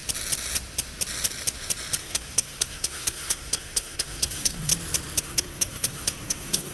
Paris, FR, Parc des Buttes-Chaumont - Lawn sprinkler
Parc de Buttes-Chaumont, lawn sprinkler - TASCAM DR-2d, internal mics